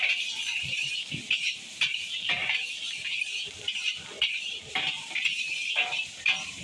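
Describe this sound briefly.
Chicken fried rice sizzling in a large black wok while a metal spatula stirs and tosses it, scraping and clanking against the pan many times over a steady frying hiss.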